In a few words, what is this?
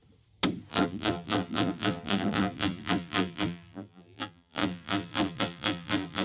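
hammer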